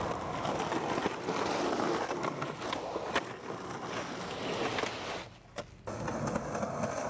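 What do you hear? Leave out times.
Skateboard wheels rolling over concrete and asphalt, with sharp clacks of the board popping and landing.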